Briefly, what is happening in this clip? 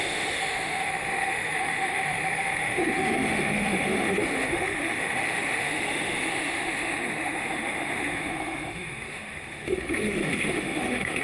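Scuba diver breathing through a regulator underwater.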